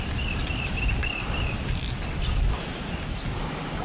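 Insects chirping: a steady high hum with a faint, quickly repeated chirp through the first second or so. Underneath are a low rumble and a few light clicks.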